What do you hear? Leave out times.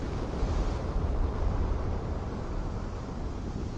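Giant ocean wave breaking and its whitewater rushing, a continuous noise with a deep rumble, mixed with heavy wind buffeting on the microphone.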